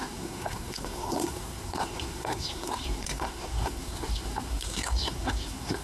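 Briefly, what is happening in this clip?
Close-miked chewing and biting of puffball mushrooms (hed phor) from a curry, with irregular sharp crunching clicks and wet mouth sounds.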